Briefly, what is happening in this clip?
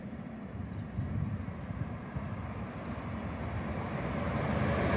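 A GWR multiple-unit passenger train approaching along the platform.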